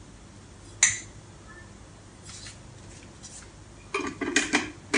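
Glass storage jar clinking and knocking as it is handled while being filled with dry ingredients: one sharp clink about a second in, then a quick run of clinks and knocks about four seconds in.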